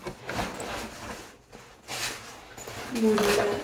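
Rustling and light knocks of a fabric cheer bag being held open and packed. A short voice sound comes about three seconds in.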